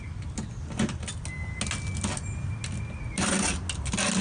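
A hand tool cutting and scraping at old paint and filler on a wooden window sill. There are a few separate sharp clicks, then two short scraping strokes near the end, which are the loudest sounds.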